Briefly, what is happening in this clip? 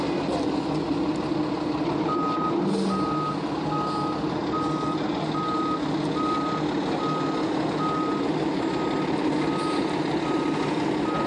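FDNY fire engine backing up.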